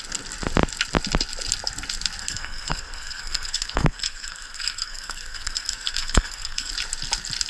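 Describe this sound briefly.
Underwater ambience picked up by a camera mounted on a speargun: many scattered sharp clicks and crackles over a faint hiss.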